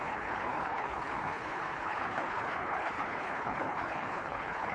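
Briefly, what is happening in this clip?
Steady traffic noise: an even hiss of car tyres and engines from many vehicles passing continuously on a multi-lane roadway.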